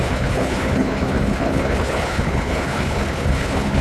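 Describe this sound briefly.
John Deere two-cylinder tractor engine running steadily under load as it drives a one-row Fox forage chopper cutting standing corn, the chopper running along with the engine.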